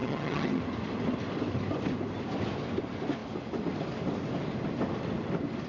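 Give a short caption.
Double-stack container well cars rolling past on steel wheels, a steady rumble with irregular clicks and clacks over the rail joints.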